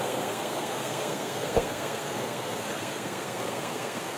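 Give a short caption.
Small waterfall cascades pouring over rock steps into a pool, a steady rush of falling water.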